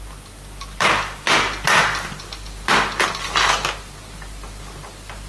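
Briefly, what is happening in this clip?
A plastic baby doll being handled and moved: a scattered series of sharp knocks and clicks.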